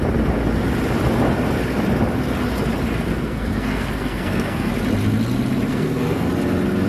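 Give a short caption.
Jeep engine running while driving, over a steady rushing noise.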